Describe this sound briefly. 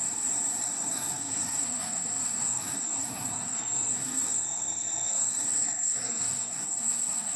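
King Tech 310 model jet turbine running steadily: a continuous rushing roar under a high whine whose pitch drifts slightly up and down.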